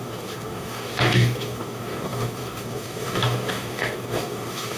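Clicks and taps of 3D-printed plastic puzzle pieces being handled and fitted together: two sharp clicks close together about a second in, the loudest, then a few lighter clicks.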